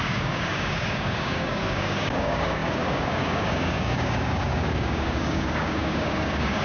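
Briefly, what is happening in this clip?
Steady road traffic: cars and motorcycles passing on a busy street, a continuous rush that swells and eases gently.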